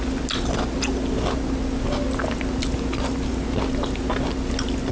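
Chewing of a crunchy Burmese tea leaf salad (lahpet thoke) close to an earbud microphone: scattered sharp crunches, the loudest a little under half a second in, after the tail of a falling hummed "mmm" at the very start. A faint steady hum runs underneath.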